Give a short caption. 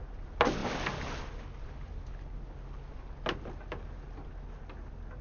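Sea water splashing against a crab boat's side over the steady low hum of the boat's engine.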